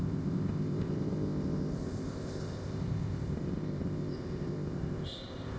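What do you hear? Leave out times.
Steady hum of motorcycle and car traffic on a city street.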